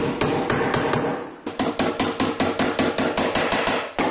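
Hammer driving a nail into a wooden strip on a laminated board with rapid repeated strikes. There is a short let-up about one and a half seconds in, then quicker, lighter-spaced taps of about five or six a second.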